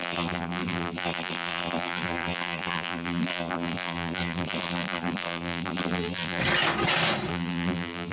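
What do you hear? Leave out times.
Caterpillar hydraulic excavator's diesel engine running while the bucket digs and scrapes through soil full of roots and branches. A dense run of cracks, knocks and crunches comes from the woody debris and the bucket working the ground.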